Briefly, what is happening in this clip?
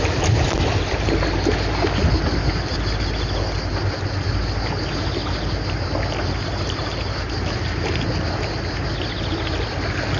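Water splashing and lapping with an irregular fine crackle over a steady low rumble.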